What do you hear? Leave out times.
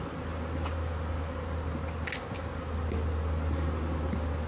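Many honeybees buzzing as they fly and hover in front of the hive entrance, a steady hum of young worker bees on their orientation flights. A few short ticks stand out.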